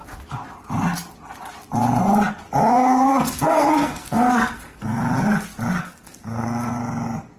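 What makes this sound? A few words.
dog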